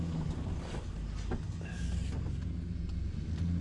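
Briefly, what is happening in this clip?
Three-quarter-ton Chevy pickup's engine running at low speed, heard from inside the cab as the truck creeps along a dirt trail.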